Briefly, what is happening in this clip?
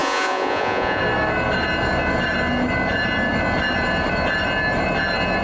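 Diesel freight locomotives hauling a coal train approaching, their air horn held as a loud, steady chord over the engines' rumble.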